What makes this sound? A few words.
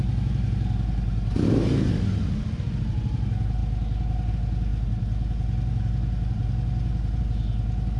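motorcycle engine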